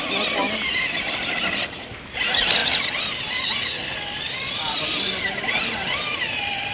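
Electric motor and gear drive of a radio-controlled scale rock crawler whining as it climbs a boulder, the pitch rising and falling with the throttle. There is a short lull about one and a half seconds in, followed by a louder burst of noise.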